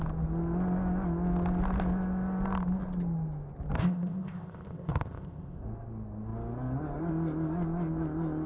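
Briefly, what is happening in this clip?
Peugeot 106 GTi's 1.6-litre 16-valve four-cylinder engine heard from inside the cabin, running hard at high revs, its pitch dipping and climbing again with gear changes and lifts off the throttle.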